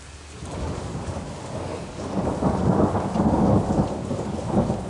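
Thunder rolling over steady rain: a low, crackling rumble builds about a second in, swells twice and starts to fade near the end.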